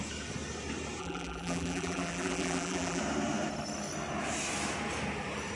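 Pakistan Railways express passenger coaches rolling past close by, their wheels rumbling and rattling on the rails over a steady low drone, with a brief high hiss about four and a half seconds in.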